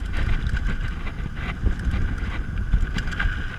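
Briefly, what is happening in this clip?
Mountain bike descending a dirt singletrack at speed: wind noise on the camera microphone and tyres rolling over dirt and leaves, with frequent knocks and rattles as the bike hits bumps, over a steady high buzz.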